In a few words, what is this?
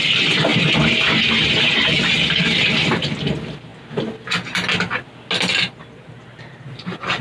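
water tap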